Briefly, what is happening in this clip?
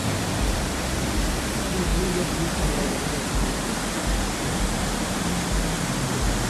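Waterfall plunging into a pool: a steady rush of falling water.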